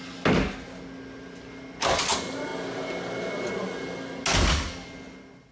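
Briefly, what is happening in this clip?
Office door banging.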